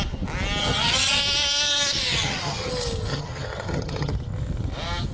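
HPI Baja RC buggy's BZM 50cc two-stroke engine revving up to high throttle, holding there for about a second and a half, then backing off so the pitch slides down over the next couple of seconds, with another short rev near the end. A low rumble runs underneath.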